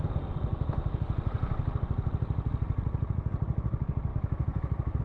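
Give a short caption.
Scooter engine heard from the rider's seat: steady at cruising speed.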